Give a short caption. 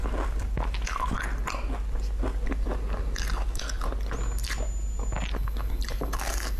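Close-miked biting, crunching and chewing of flaky sesame-topped pastries, the crisp crust crackling in quick, irregular clicks, over a steady low hum.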